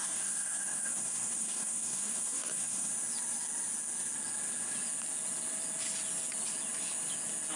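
Steady high-pitched hiss of background noise, with a few faint soft clicks.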